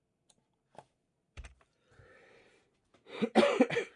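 A man coughs into his hand, a short loud cough near the end, after a few faint clicks and a soft knock.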